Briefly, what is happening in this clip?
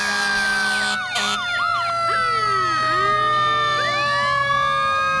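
Several fire-engine sirens sounding together, their pitches slowly gliding down and winding up again.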